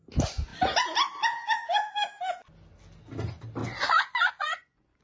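Two dull thumps, then a person laughing in a quick run of short repeated "ha" sounds; near the end, a few high-pitched wavering cries.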